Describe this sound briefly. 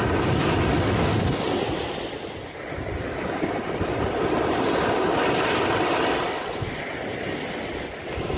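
Small sea waves breaking and washing up a sandy beach.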